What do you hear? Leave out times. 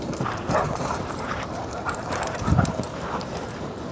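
Greyhound galloping on grass.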